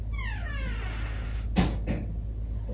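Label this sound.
room tone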